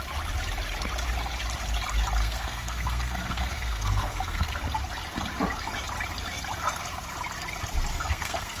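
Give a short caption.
Water trickling steadily, as from a garden pond.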